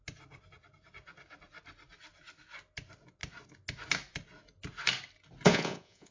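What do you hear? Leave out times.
Plastic scraper tool rubbed hard over transfer tape and vinyl on a small wooden cutout, burnishing the vinyl down.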